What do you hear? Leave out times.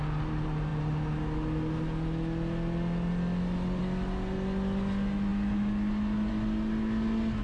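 Engine of a stripped-out VW Polo 6N1 track car heard from inside its bare cabin under hard driving.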